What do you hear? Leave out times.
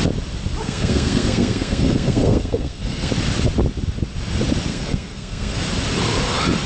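Water rushing down a concrete weir spillway in a steady, dense rush, with wind buffeting the microphone.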